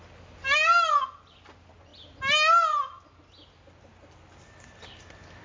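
A bird calls loudly twice, about two seconds apart; each call is short and rises, then falls in pitch.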